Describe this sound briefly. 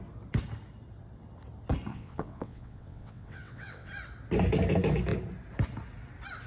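Crows cawing in a series of harsh calls. Several sharp thuds from a basketball bouncing on a concrete driveway.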